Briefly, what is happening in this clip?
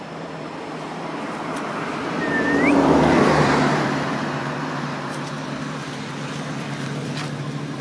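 A vehicle passing by.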